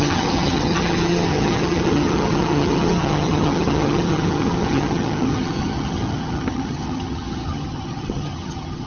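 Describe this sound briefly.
Pair of coupled CC201 diesel-electric locomotives passing close by, their diesel engines rumbling.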